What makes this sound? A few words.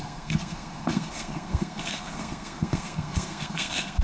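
screwdriver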